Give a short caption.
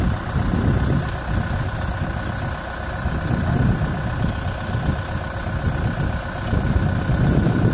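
Kubota M6040SU tractor's diesel engine idling steadily.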